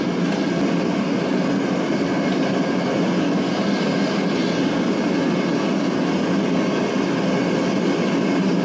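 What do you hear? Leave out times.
Steady roar of a running forge.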